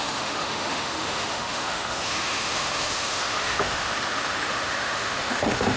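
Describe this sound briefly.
Ground beef mixture sizzling in a frying pan while it is stirred, the spatula knocking and scraping against the pan now and then.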